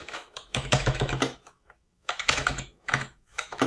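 Typing on a computer keyboard: several quick runs of key clicks with short pauses between them.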